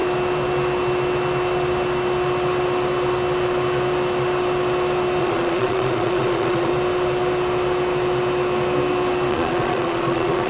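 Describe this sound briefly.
Electric passenger train standing at the platform, its onboard equipment giving a steady whirring hum with a constant tone.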